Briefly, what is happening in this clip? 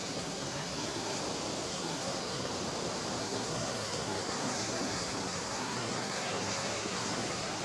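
Ocean surf breaking and washing up a sandy beach, a steady rushing noise with no distinct breaks.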